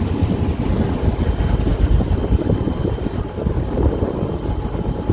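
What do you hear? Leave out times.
Motorboat running under way, with water rushing past the hull and wind on the microphone.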